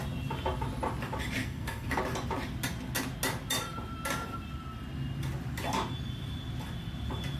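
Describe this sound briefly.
A metal fork clinking and scraping irregularly against a steel pan as eggs are scrambled, over a steady low hum.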